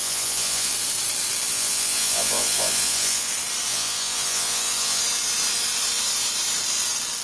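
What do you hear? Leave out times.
Spark plugs firing in rapid succession from capacitor-discharge ignition units with a diode in each circuit, producing plasma discharges across the gaps. The sparking gives a steady, high-pitched hiss.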